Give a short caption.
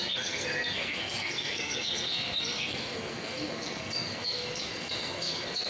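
Small songbirds singing in the trees.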